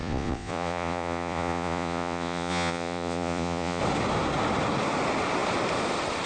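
Ocean surf breaking and washing up the beach, a steady rush of waves that starts abruptly under a second in, after a brief low rumble with a few clicks.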